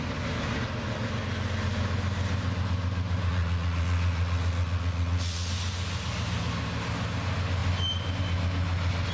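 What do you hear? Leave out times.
Diesel freight locomotive drawing closer with its engine running in a deep steady drone.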